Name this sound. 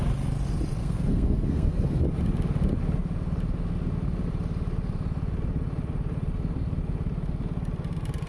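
motorcycle engine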